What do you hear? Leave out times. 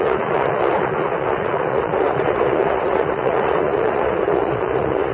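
Steady wind rushing over the microphone of a camera carried on a moving motorcycle, mixed with the motorcycle's engine and road noise.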